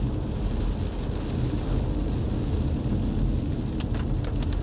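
Steady noise of rain and wind with a low rumble underneath, and a few sharp ticks near the end.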